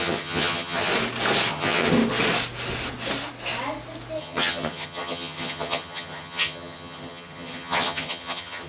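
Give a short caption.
Dremel-type rotary tool with a small polishing wheel buffing guitar frets.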